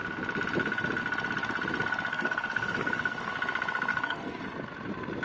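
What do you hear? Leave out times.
Kubota RT155 single-cylinder diesel engine of a two-wheel walking tractor running steadily under load as it pulls a loaded trailer.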